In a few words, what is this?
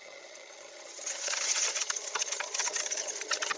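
wood splitter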